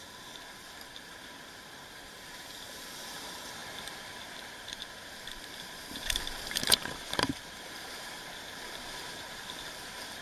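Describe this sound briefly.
Whitewater rapids rushing steadily around a kayak, heard close up from the paddler's seat, with the paddle working the water.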